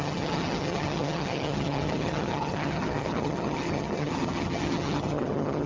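Steady rumble and rattle of a moving train passing alongside an EMU local train, heard from aboard, with wind buffeting the microphone. Near the end the hiss thins briefly as the end of the EMU goes by.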